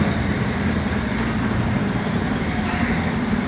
Tidy View Dairy Farm, Freedom, WI, USA - Windstorm at the largest dairy farm in Wisconsin
Over 8000 cows live inside the sheds here at the Tidy View Dairy farm, the largest of many industrial milk factories in Wisconsin, a state rich in protein. Windstorm rattled cages, ventilation turbines... upset the herd, startled birds... The stench of all that manure and fermenting silage is powerful enough miles away. Imagine what the cows inside these sheds have to put up with night and day. This is NOT a free range farm.